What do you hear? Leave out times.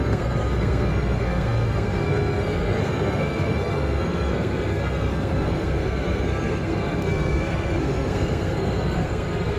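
Mercedes-Benz O405 bus under way, heard from inside near the front.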